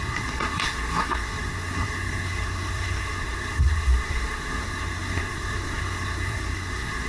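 Steady low room hum, broken by a few sharp clicks and knocks about half a second in and two dull low thumps near the middle. These are handling noises close to a desk microphone as a drink from a plastic bottle is finished and the bottle is put away.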